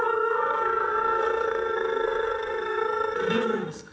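A steady high-pitched note held for nearly four seconds. It starts suddenly and cuts off just before the end, with a brief low voice sound under it near the end.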